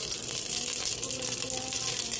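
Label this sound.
frying oil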